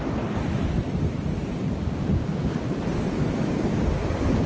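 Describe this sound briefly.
Ocean surf breaking and foaming up over the sand, a steady wash, with wind buffeting the microphone.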